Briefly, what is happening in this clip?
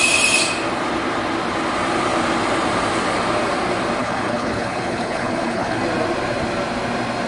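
Metal lathe running and cutting metal.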